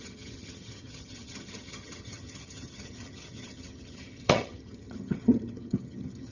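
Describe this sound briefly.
Seasoning shakers shaken over a skillet of gravy in two long runs of quick, rhythmic strokes, with several sharp knocks as the bottles are handled and set down.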